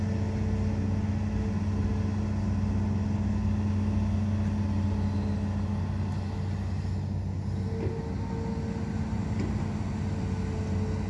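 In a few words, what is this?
excavator engine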